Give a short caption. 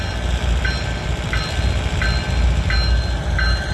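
Autorack freight train rolling past and slowing, with a steady low diesel and rail rumble.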